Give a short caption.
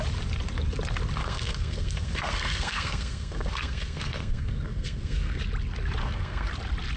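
Water splashing and sloshing in irregular bursts over a steady low rumble, with a couple of sharp knocks.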